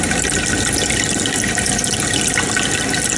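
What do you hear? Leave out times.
Aquarium water bubbling and trickling steadily, with a constant fizz of fine popping from the air bubbles and the filter's water flow.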